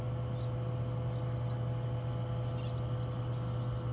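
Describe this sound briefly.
Steady low machinery hum with several fixed tones above it, unchanging throughout, with faint high bird chirps scattered over it.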